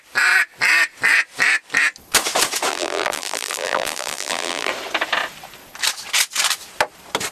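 A hand-blown duck call sounding a quick run of about seven quacks, followed by a string of shotgun shots, several fired close together, over the next five seconds.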